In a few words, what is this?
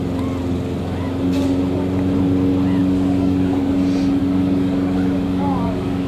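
motor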